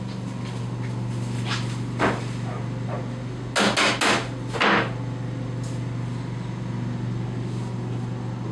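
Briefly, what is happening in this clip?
Scattered knocks and taps of wood on wood as the finished wooden table is handled.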